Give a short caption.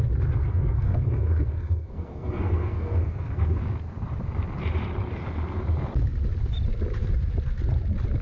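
Wind buffeting the microphone during a mountain-bike ride: a loud, steady low rumble, with frequent short knocks and rattles from the bike on rough ground.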